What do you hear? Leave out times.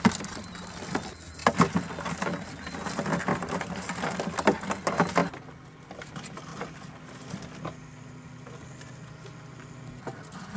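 Live blue crabs and their handling clattering against a plastic box.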